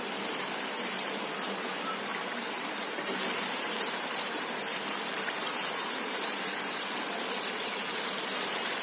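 Potato gulab jamun dough balls deep-frying in hot oil and ghee in a kadhai: a steady, gentle sizzle. A small click about two and a half seconds in, after which the sizzle is a little louder.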